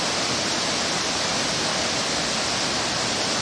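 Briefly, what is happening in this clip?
Whitewater of a fast mountain river rushing over rocks in rapids: a steady, even rush of water without pause.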